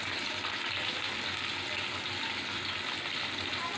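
Sliced onions, just added to hot cooking oil, sizzling with a steady crackling hiss that slowly eases off.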